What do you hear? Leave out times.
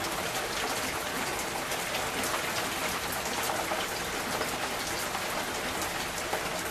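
Steady rainfall: an even, continuous hiss dense with many small, close drop impacts, holding the same level throughout.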